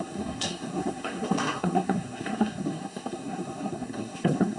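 Pen writing on paper: faint scratching strokes and light ticks as a short handwritten note goes down, with a slightly louder tap about four seconds in.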